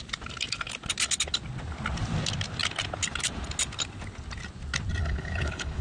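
Metal clinking and scraping of a socket wrench and extension on the steel valve-cover bolts of a Briggs & Stratton single-cylinder engine as the bolts are worked out. There are quick runs of sharp clicks about half a second in and again about two and a half seconds in, and a low rumble near the end.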